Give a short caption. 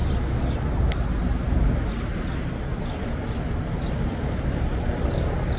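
Street traffic.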